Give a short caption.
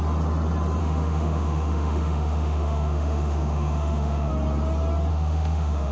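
Heavy diesel engine of earth-moving machinery running hard and steadily, with a faint whine that slides in pitch.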